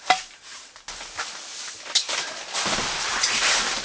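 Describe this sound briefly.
Handling noises of camp gear.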